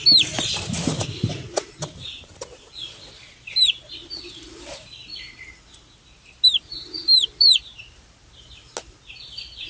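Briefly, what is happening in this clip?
Young chicks peeping in scattered clusters of short, high chirps, with bursts of rustling in between.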